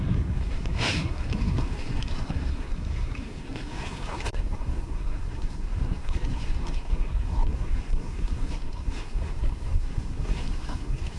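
Calibre Bossnut full-suspension mountain bike riding fast down a dirt singletrack: a steady low rumble of tyres and wind buffeting the microphone, broken by sharp knocks and rattles as the bike hits bumps, the strongest about a second in.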